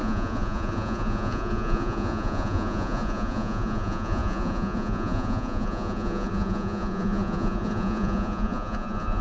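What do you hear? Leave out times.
Snowmobile engine running steadily at trail speed, heard loud and close from the sled itself, its pitch wandering a little with the throttle.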